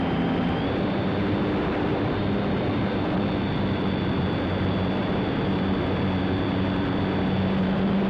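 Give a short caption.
Electric motor and propeller of a radio-controlled Super Cub model plane in flight, heard from a camera mounted on the plane: a loud, steady high whine over a rushing noise.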